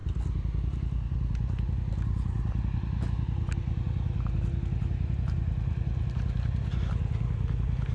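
Polaris RZR side-by-side engine idling as a steady low rumble, with scattered clicks and scrapes of footsteps on loose rock and dirt.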